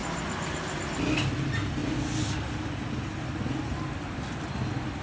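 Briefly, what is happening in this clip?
Steady low rumble of street traffic.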